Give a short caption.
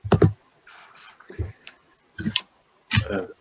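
Sharp clicks over a video-call microphone.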